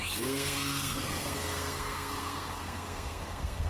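Front-mounted electric motor and propeller of an EasyStar RC glider spooling up, its whine rising briefly in pitch, then running steadily as the glider climbs away and slowly getting quieter.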